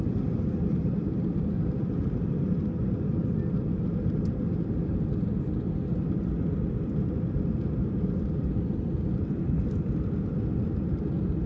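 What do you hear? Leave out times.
An Airbus A319's jet engines at take-off thrust during the take-off run and climb-out, heard inside the cabin as a loud, steady low noise.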